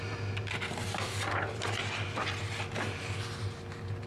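Sheets of printmaking paper and a torn paper mask being handled and moved: scattered light rustles and taps over a steady low hum.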